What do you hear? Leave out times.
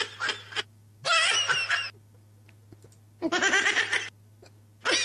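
A kitten giving a string of high, laugh-like cackling cries in short bursts, with brief pauses between them.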